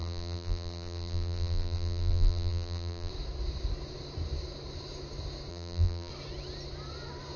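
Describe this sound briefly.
Wind buffeting the microphone in gusts over a steady high insect drone in a pine forest.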